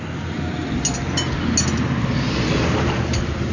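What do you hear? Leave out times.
A few light metallic clinks over a steady low hum.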